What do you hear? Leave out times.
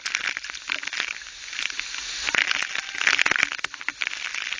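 Dense, irregular crackling and clicking on the camera microphone over a steady hiss, louder in several clusters.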